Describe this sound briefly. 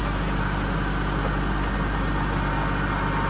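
Small farm tractor's engine running with a steady low hum as the tractor drives along.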